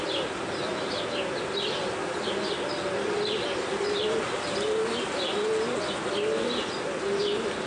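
Honeybees buzzing around an opened hive: a wavering hum of many bees flying close, its pitch bending up and down as they pass. Short, high falling chirps repeat a few times a second throughout.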